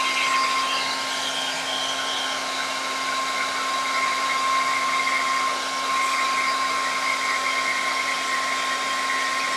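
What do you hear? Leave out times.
Hair dryer running steadily, blowing on wet acrylic paint to dry it: a steady motor whine over rushing air.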